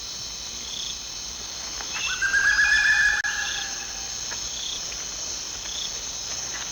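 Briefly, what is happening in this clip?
Night insect chorus, crickets trilling steadily at a high pitch.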